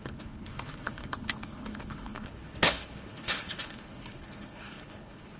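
Typing on a laptop keyboard: a run of quick key clicks, two of them louder, fading away near the end.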